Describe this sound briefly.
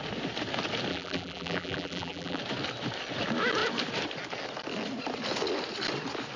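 Several ridden horses moving together, their hooves clopping in a dense, uneven patter.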